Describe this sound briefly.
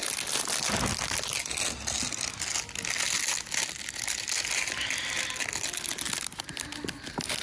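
Plastic wrapper of a mini Oreo snack packet crinkling as it is handled, in irregular crackly bursts.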